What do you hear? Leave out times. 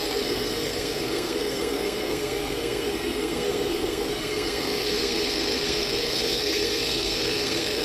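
Homemade magnetic-rotary tattoo machine running: a brushless motor drives the needle bar through a magnetic coupling, making a steady mechanical buzz.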